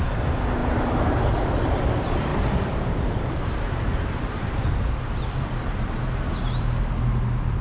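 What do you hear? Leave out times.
A car driving on city streets: a steady low rumble of engine and tyre noise.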